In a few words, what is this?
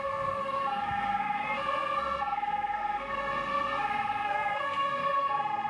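fire engine siren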